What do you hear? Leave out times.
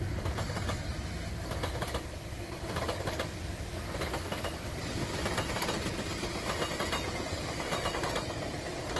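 GO Transit commuter train passing at speed.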